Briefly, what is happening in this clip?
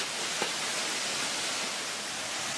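Waterfall cascades falling into a pool: a steady rushing hiss of falling water.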